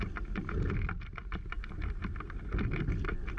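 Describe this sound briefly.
Quad sculling boat under way, with wind buffeting the microphone and many sharp clicks and knocks from the oars and rigging.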